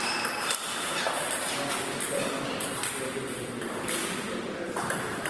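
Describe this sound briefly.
Table tennis balls clicking again and again off bats and tables in rallies, from this table and the neighbouring ones in the same hall.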